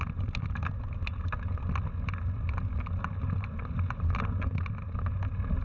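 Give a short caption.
Wind buffeting a handlebar-mounted action camera on a mountain bike in motion, with a steady low rumble from the tyres and ride.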